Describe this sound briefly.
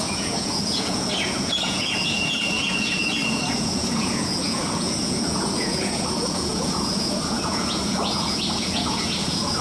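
Insects giving a steady, high-pitched drone, over which a bird calls: two drawn-out even notes.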